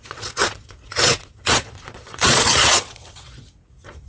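Paper being torn by hand: a few short rips, then one longer, louder tear about two and a half seconds in.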